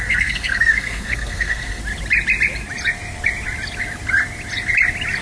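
European bee-eaters calling: a chorus of short, repeated calls, several a second, going on throughout.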